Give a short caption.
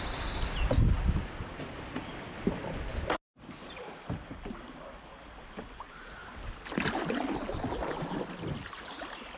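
Open canoes on a river: paddles dipping and water splashing at irregular intervals over a steady hiss of moving water.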